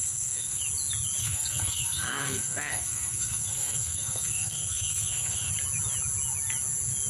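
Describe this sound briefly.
Pond-side evening ambience: a steady high-pitched insect drone with many quick bird chirps over it and a low rumble underneath.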